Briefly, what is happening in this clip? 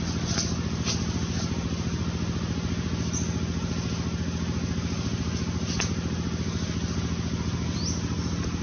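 Steady low mechanical hum, like a motor running, with a few faint clicks and three or four short, faint high chirps.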